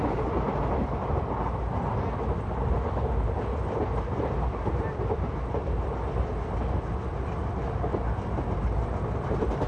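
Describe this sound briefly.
ICF passenger coach running along the track: a steady rumble of wheels on rail with clickety-clack clatter and occasional sharper clicks over rail joints.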